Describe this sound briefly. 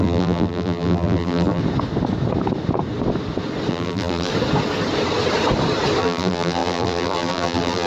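Pune–Amravati Express passenger train running on the track: a steady rumble and rush with the wheels clacking over rail joints.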